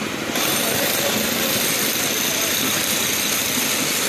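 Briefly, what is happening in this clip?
An express train's passenger coaches rolling past close by: a steady, loud rumble and clatter of wheels on the rails.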